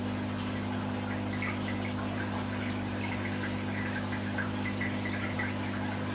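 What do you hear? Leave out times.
Aquarium filter or pump running: a steady motor hum with water trickling and bubbling over it.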